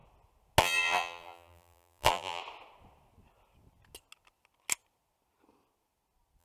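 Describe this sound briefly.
Handgun fired at steel plate targets: a couple of faint clicks.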